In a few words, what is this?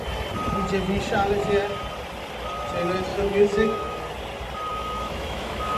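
reversing alarm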